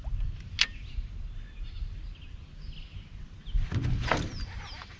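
Outdoor ambience on the water: a steady low rumble of wind on the microphone, with birds chirping in short falling notes near the end. A sharp click comes about a second in and a knock around four seconds.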